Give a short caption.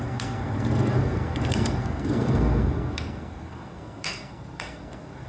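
Hand tools and metal parts working on a Sea-Doo Spark engine during its rebuild: scattered sharp metal clicks and clinks, with two longer stretches of rapid rattling, over a steady low hum.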